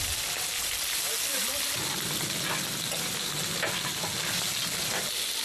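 Pork intestines sizzling on a large flat iron griddle while metal tongs stir and turn them, with scattered short clicks and scrapes of the tongs against the plate.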